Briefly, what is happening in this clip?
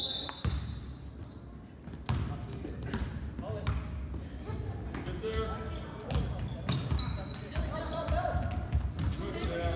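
Basketball game play: a ball bouncing on a gym floor in irregular knocks, amid players and spectators talking and calling out.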